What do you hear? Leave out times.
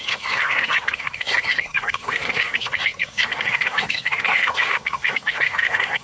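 Common quail calling: a dense, unbroken stream of rapid chattering calls, with a few brief breaks.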